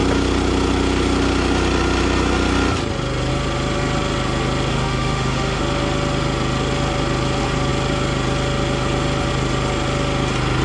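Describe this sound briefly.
Engine of a NorthStar 37-ton log splitter running steadily. Its note shifts several times while the hydraulic ram is worked through firewood rounds.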